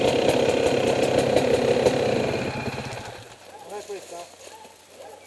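Dirt bike engine idling steadily, then dying away about three seconds in, leaving near quiet.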